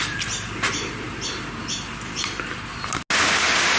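Rain falling: a steady hiss with scattered light ticks. After a short break about three seconds in, the hiss is louder and denser.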